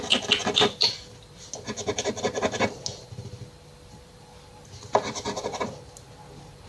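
Scratch-off coating of a crossword lottery scratch card being scraped with a scraper disc in quick rubbing strokes. The strokes come in three bursts: a sharp run at the start, a longer run of rapid strokes about one and a half seconds in, and a shorter one about four and a half seconds in.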